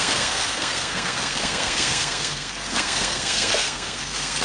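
Wind buffeting the microphone and water washing past the hull of a small boat moving slowly over choppy sea, with a steady low hum underneath.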